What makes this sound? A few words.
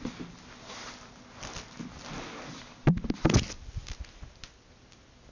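dog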